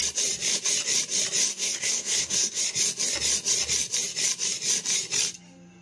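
Steel cleaver blade scraped back and forth across a coarse sharpening stone in quick, even strokes, about five a second, a rhythmic rasping hiss; the strokes stop abruptly about five and a half seconds in.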